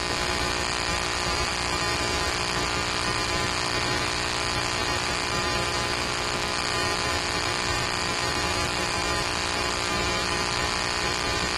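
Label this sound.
mains hum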